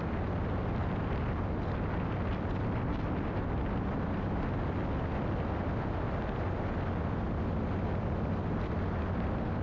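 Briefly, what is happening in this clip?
Motorcycle engine running steadily while riding at road speed, with heavy wind noise on the microphone.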